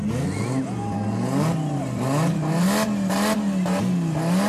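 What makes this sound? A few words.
car engine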